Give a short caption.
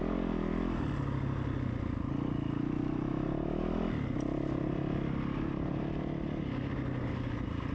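A vehicle engine running continuously, its pitch rising and falling again and again as the revs change.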